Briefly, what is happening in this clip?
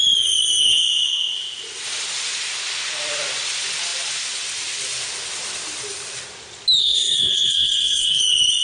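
Firework spark fountains hissing steadily.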